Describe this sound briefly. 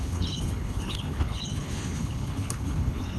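Sulphur-crested cockatoos feeding on a lawn at close range: beaks pecking and tearing at the grass give scattered sharp clicks and taps, with a few faint chirps, over a low rumble.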